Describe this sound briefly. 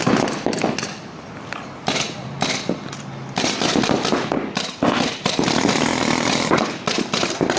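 Paintball markers firing in rapid, irregular volleys, many sharp pops overlapping.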